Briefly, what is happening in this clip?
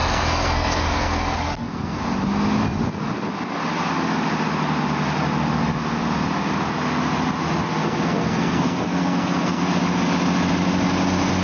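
Great Western Railway Class 165 diesel multiple unit drawing into the platform, its running noise growing steadily louder as it nears.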